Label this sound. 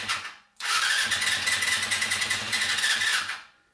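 motorcycle engine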